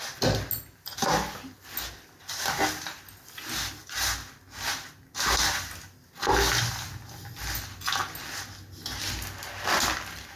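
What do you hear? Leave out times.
A spoon stirring and scraping roasted sesame seeds and peanuts coated in jaggery syrup around a stainless steel bowl. The scraping strokes come irregularly.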